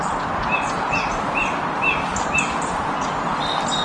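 Birds calling over a steady background rush: a run of five short, similar chirps about half a second apart, with thin high notes above them and a pair of higher, shriller notes near the end.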